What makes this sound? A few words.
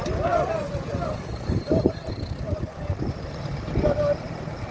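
tractor engine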